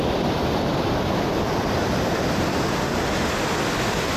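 Steady rush of ocean surf on a beach, with wind on the microphone.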